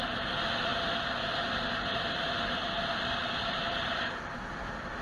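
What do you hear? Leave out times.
Steady road and engine noise of a moving car, heard from inside the cabin through a dashcam microphone.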